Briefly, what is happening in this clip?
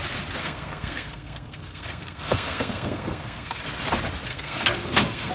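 Cardboard boxes and foam packing sheets being shifted and rummaged through in a dumpster.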